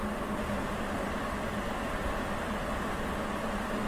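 Sapporo Municipal Subway 9000 series rubber-tyred train running through its tunnel: a steady rumble and hiss of tyres and running gear with a constant low hum, level throughout.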